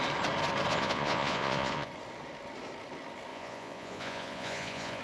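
Riding noise from a gravel bike on a tarmac road: a rushing hiss with quick clattering rattles. About one and a half seconds in it drops suddenly to a quieter, steadier rush.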